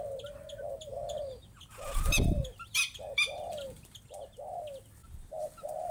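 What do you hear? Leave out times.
Birds in an aviary.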